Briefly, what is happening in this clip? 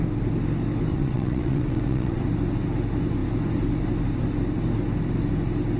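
A vehicle engine idling steadily, a constant low hum with no change in speed.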